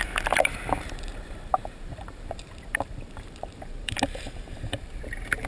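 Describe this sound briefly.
Water sounds picked up by a GoPro in its waterproof housing at and below the surface: muffled, with a low rumble and many faint clicks and crackles.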